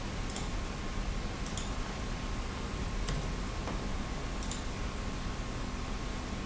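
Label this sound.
computer mouse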